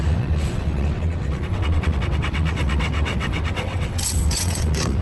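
Light ticking over a faint low hum, then three sharp clicks about a second apart near the end: one-handed bar clamps being slid and set on the glued walnut boards.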